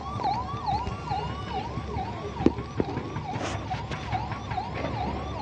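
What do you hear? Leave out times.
Fire engine siren in a fast yelp.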